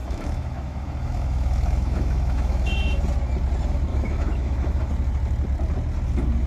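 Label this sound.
tractor engine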